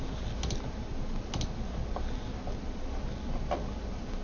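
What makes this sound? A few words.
computer keyboard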